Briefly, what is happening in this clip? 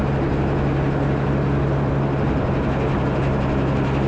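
The engine-driven Frick sawmill running steadily, with a strong, even engine hum and no pauses or changes in pitch.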